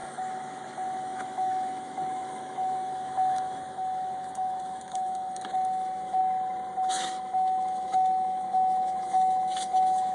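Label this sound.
car chime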